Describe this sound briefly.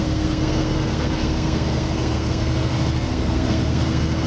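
Volvo B7TL double-decker bus on the move, heard from the upper deck: its six-cylinder diesel running under a loud, steady whine from the engine cooling fan, the sound known as the 'hoover'. The whine holds one pitch, shifting slightly up or down a few times as the bus changes speed.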